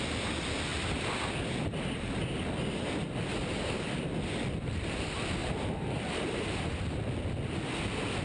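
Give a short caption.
Freefall wind rushing over a helmet-mounted camera's microphone.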